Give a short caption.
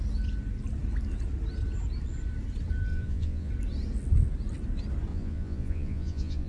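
Outdoor pond-side ambience.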